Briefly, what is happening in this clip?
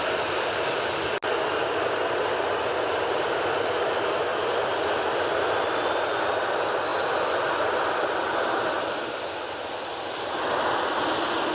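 Boeing 737-800's CFM56-7B jet engines at high power for takeoff on a wet runway.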